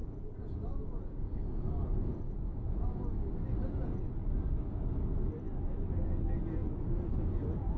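Steady low rumble of a Yutong coach's engine and road noise heard from inside the cabin while the bus drives along, with indistinct voices faintly mixed in.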